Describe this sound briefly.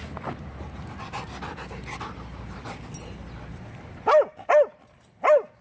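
A dog barking.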